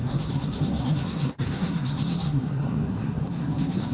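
Hand nail file rasping across the edge of a natural fingernail in quick back-and-forth strokes, with a short pause just past the halfway point, over a steady low hum.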